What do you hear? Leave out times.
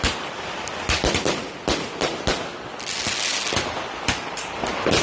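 Fireworks going off.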